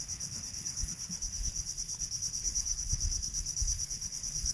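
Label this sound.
insects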